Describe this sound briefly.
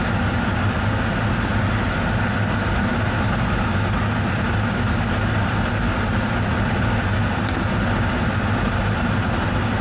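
Butter sizzling as it melts and foams in a nonstick frying pan, over a steady low hum.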